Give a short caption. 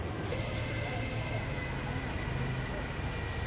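Fire engine's motor and pump running steadily under load, with a steady high whine, as its hose sprays liquid onto the road.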